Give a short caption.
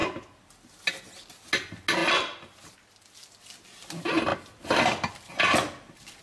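Steel gear-set parts of a Mercedes 722.3 automatic transmission clinking and scraping as the planetary gear set with its K2 clutch drum is turned on its shaft and pushed into the housing. The clatter comes in three short rounds.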